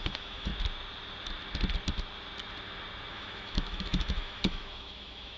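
Computer keyboard keys clicking in a few short bursts of typing, over a steady high-pitched hiss.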